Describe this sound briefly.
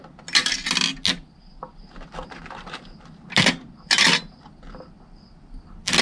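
Small steel parts of a 7.3 Powerstroke HEUI diesel injector clinking against a stainless steel bowl and a wire parts basket as they are handled and set down.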